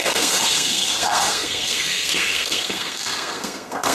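Die-cast toy cars rolling fast down a plastic race track, a steady rolling rattle that slowly fades. A short clatter comes near the end.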